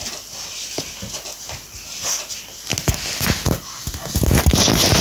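Dog scuffling with a stuffed toy on carpet: nearly silent at first, then scattered thumps and rustling from about two and a half seconds in, growing busier and louder near the end.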